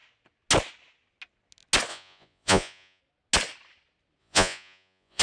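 Semi-automatic pistol firing eight single shots at a steady pace of about one a second. Each is a sharp report with a brief ring-out.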